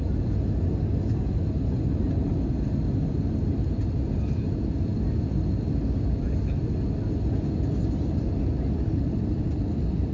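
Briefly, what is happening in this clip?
Steady low rumble of an airliner cabin in flight, engine and airflow noise heard from a window seat as the plane descends toward landing.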